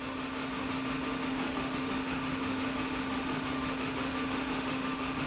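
Engine of a large vehicle running steadily at low revs, an even drone with no change in speed.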